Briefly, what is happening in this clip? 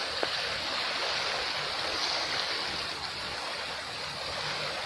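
Steady hiss of sea water washing against a rocky shore, with a fluttering low rumble beneath.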